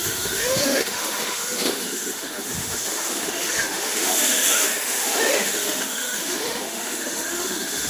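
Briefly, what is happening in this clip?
Radio-controlled solid-axle monster truck driving on dirt: a high motor-and-gear whine rising and falling in pitch as it speeds up and slows, with a hiss of dirt spraying from the tyres.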